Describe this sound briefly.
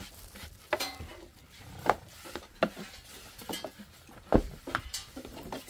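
Thin wooden rolling pin working flatbread dough on a low round wooden board, with irregular knocks and clacks of the pin against the board.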